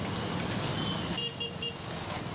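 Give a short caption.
Motorcycle and scooter traffic running close by.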